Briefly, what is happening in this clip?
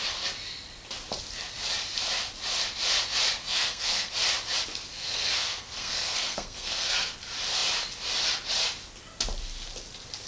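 Wooden boccia ball softener board pushed back and forth by a strapped-on forearm, rubbing a boccia ball against a towel.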